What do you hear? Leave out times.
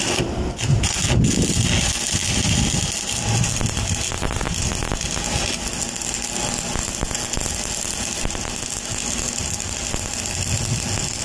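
Stick (shielded metal arc) welding with an E6013 electrode.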